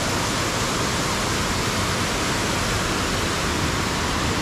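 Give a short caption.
Buttermilk Falls' water cascading down the rock: a steady, unbroken rush.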